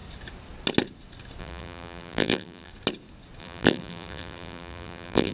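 Single rifle shots from several 5.56 mm L98A2 Cadet GP rifles firing along the line: about eight sharp cracks at uneven intervals, two of them coming as quick pairs about a second and two seconds in.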